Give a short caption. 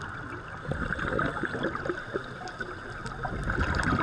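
Scuba diver breathing through a regulator underwater.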